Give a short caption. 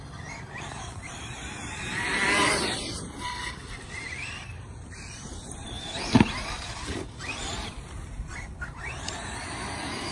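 Electric 1/8-scale RC truggies (TLR 8IGHT-T 3.0E and Team Associated RC8T3.1e) with 1900kv brushless motors whining as they speed up and slow down in repeated passes, rising and falling in pitch. Tyres rush over grass and concrete, with a few sharp knocks.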